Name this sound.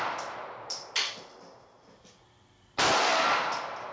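pistol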